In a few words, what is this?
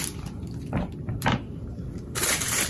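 plastic bag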